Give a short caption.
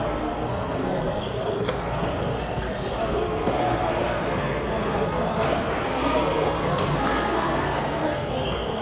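Table tennis ball clicking off paddles and the table during play.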